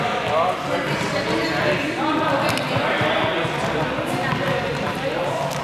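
Indistinct voices of several people echoing in a large sports hall, with a few sharp knocks in the middle.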